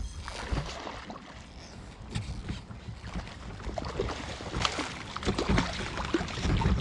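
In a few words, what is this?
fish splashing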